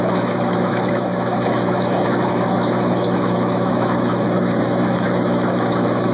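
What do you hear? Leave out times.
Steady rush of water circulating in a saltwater stock-tank aquarium, over a constant low electrical hum from its pumps.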